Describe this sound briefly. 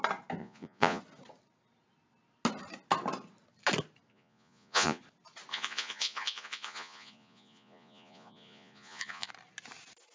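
Metal clanks and knocks from slotted steel angle strips and pieces of wood being handled and dropped: about a dozen separate sharp hits, several of them ringing briefly. Later comes a denser stretch of rattling and scraping.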